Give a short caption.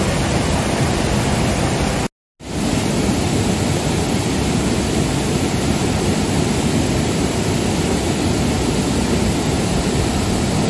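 Steady rush of river water pouring over a weir, an even noise with no rhythm.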